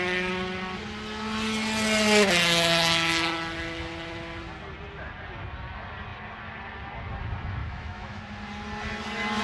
Unnamed Road, Derby, UK - British Motorcycle Grand Prix 2004 ... 125 warm up ...
British Motorcycle Grand Prix 2004 ... 125 warm up ... one point stereo mic to minidisk ...
25 July 2004